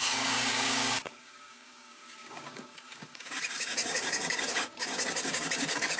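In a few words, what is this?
file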